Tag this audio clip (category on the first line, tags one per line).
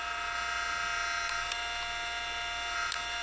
Sound effects > Objects / House appliances
fuji-instax-mini-9
take
shutter
camera
Blue-brand
servo
Blue-Snowball
picture
motor